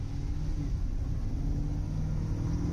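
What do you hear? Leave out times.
LS-swapped V8 in a 1954 GMC pickup, heard from inside the cab, accelerating hard.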